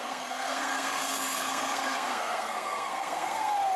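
Clarke American Sanders Super 7 floor edger running a brief test cut with its sanding pad on the floor. Its motor whine holds at speed, then about two seconds in starts falling steadily in pitch as the motor and disc coast down after being switched off.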